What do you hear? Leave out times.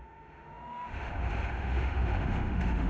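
Rally car approaching hard and passing close, its engine note climbing and dropping several times as it shifts gear and lifts off for corners.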